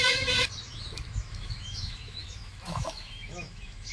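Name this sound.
bird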